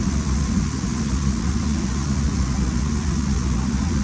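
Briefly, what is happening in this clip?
Paint spray booth's ventilation fans running with a steady low rumble, under the hiss of a spray gun laying a drop coat at about 10 psi.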